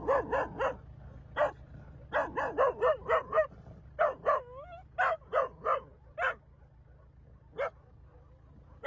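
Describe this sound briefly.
A young dog yelping in short, high-pitched barks that come in quick runs of three to six, a few drawn out into brief whines. A low, steady engine hum runs underneath.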